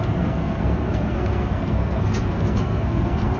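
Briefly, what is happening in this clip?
Volvo bus running steadily at road speed, heard inside the cabin: a constant engine hum mixed with tyre and road noise, with a couple of short clicks.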